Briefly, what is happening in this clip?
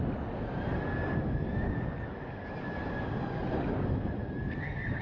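Electric Sodi RTX go-kart running at speed, heard from on board: a thin, high, steady electric-motor whine over a low rumble.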